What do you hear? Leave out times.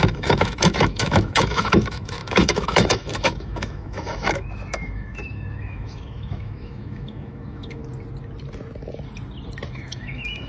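Plastic dome cover of a CCTV dome camera clicking and scraping as it is twisted and worked loose by hand.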